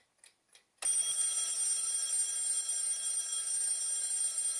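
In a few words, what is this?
alarm clock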